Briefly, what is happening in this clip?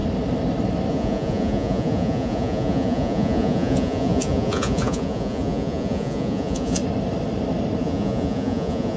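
Steady low rumbling noise, like a machine or fan running, with a scattered handful of light clicks from small plastic mouse parts and metal forceps being handled.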